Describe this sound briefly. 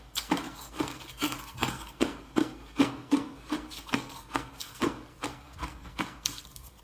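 Ice being crunched between the teeth: hard ice cubes and crushed ice chewed in a rapid, steady run of sharp crunches.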